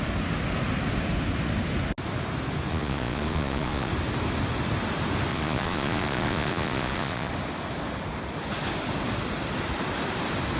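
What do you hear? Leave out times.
Ocean surf breaking and washing up a sandy beach, a steady rush of waves.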